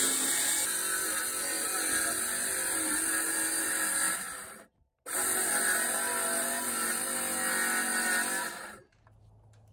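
Electric power tool running under load, cutting a groove into a wooden board, with a steady motor whine. It runs in two stretches with a brief break near the middle and cuts off about eight and a half seconds in, followed by a few faint clicks.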